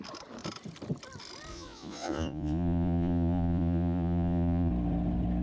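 A boat's gasoline outboard motor catches about two and a half seconds in, after its fuel primer bulb has been pumped, then runs steadily. Before it starts there are a few knocks and rustles of handling.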